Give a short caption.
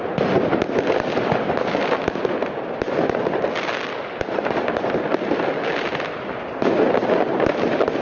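Firework mortars going off again and again.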